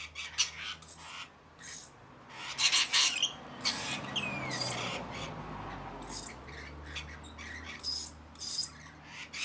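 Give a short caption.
Parrots calling: many short, sharp squawks in quick succession, broken by a few longer harsh screeches.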